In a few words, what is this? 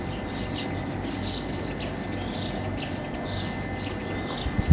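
bird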